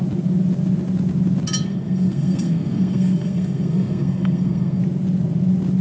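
Room tone from an open microphone: a steady low hum, with a few faint clicks about one and a half and two and a half seconds in.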